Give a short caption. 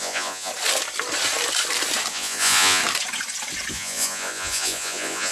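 Water splashing and trickling.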